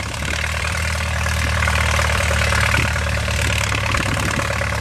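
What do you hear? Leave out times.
Farmall 300 tractor engine running steadily under load as it pulls a disc harrow and a quack digger through tilled soil.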